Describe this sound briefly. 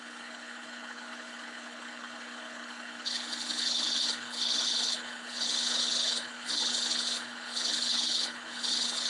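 Milling machine motor running steadily while a 7/16-inch two-flute end mill counterbores a clamp button.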